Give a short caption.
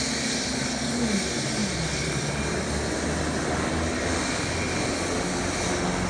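AW189 twin-turbine helicopter running on the ground, a steady loud mix of turbine whine and rotor noise.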